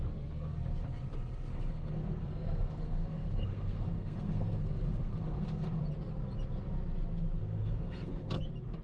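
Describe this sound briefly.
Volvo L60H wheel loader's diesel engine working under load as the V-plow rams through snow drifts.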